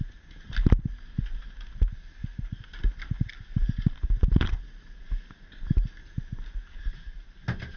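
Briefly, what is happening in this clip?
Heavy ski-boot footsteps thumping on rubber floor matting, with knocks of ski gear against a gondola cabin as it is boarded, and a steady high hum underneath.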